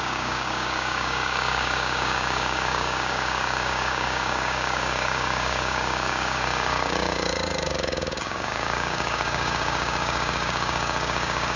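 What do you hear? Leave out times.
Predator 4000 generator's 212cc single-cylinder engine running on choke.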